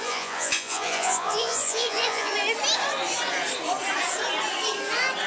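Many people talking at once in a large room, children's voices among the adults', with a brief sharp click a little under a second in.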